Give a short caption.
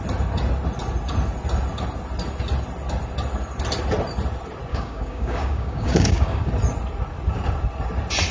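Motor coach driving: steady low engine and road noise, with scattered short clicks and rattles.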